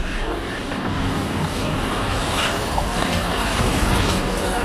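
Steady street background noise of road traffic, an even hum with no single event standing out.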